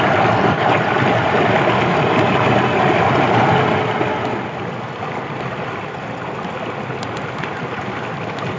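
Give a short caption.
Small wood fire crackling with scattered sharp pops under a stone used as a griddle, over a steady hiss of egg and vegetables frying on the hot stone.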